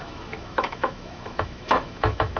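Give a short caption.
Irregular light clicks and taps of a hand tool working the screws out of a Husqvarna chainsaw's plastic starter cover.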